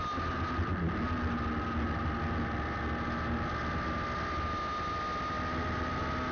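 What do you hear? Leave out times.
Suzuki Hayabusa inline-four motorcycle engine powering a race car, running hard at high revs with a loud rush of wind over the open cockpit.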